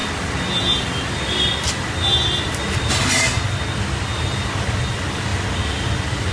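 Parboiled rice being scooped from a pot of boiling water with a plastic bowl and tipped into the biryani pot, a few brief splashes and scrapes, over a steady low rumble.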